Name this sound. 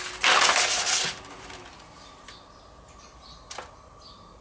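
paper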